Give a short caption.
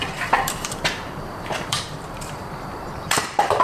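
An axe chopping and splitting firewood on a wooden stump: a series of sharp, irregular chops.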